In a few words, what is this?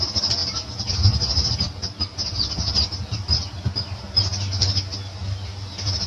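bird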